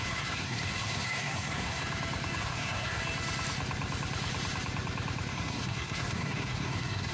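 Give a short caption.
Engine of a homemade bandsaw mill running steadily with an even pulse, not under cutting load.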